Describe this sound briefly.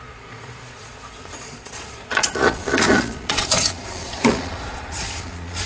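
Scattered knocks, clicks and rubbing from a phone camera being handled and brushed against parts under a car, over a low steady hum.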